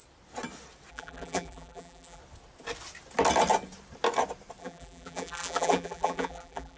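Small metal parts of a model steamboat's brass steam plant clinking, knocking and scraping under the hands as they are fitted and adjusted, in irregular bursts, the loudest a little past the middle.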